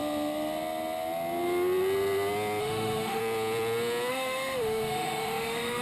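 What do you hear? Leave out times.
Racing sport bike engine at high revs under hard acceleration, heard from a camera mounted on the bike's fairing. Its pitch sags a little.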